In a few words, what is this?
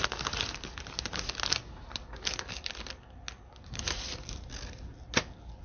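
plastic wrapper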